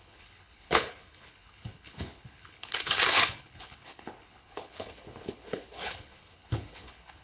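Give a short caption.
Rustling and clicking as fire-resistant document wallets are handled on a table.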